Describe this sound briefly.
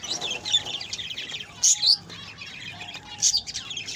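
A flock of zebra finches calling, a dense, constant chatter of short high chirps and calls, some louder than others.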